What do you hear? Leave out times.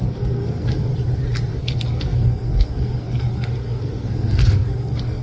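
Small scattered clicks, taps and scrapes of a tool and fingers working texture paste onto a glass bottle, over a steady low hum.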